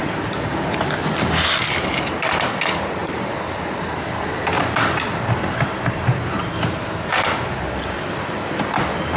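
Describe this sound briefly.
Scattered sharp clicks and taps of a screwdriver and hands handling a laptop's plastic bottom case on a workbench.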